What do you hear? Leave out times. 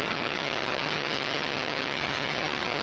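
Steady rushing wind and roar from a large tornado close by, picked up on a camcorder microphone.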